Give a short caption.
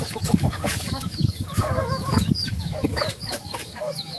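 A flock of chickens feeding: hens and roosters clucking in short, irregular calls, with a continual high peeping of chicks above them.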